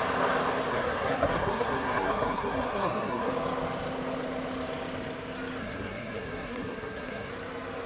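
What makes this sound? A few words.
diesel locomotive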